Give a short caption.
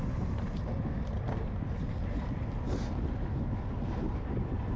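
Wind buffeting the microphone of a camera on a moving racing bicycle, heard as a steady low rumble.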